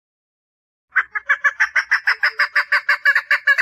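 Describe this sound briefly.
Female chukar partridge giving its mating call.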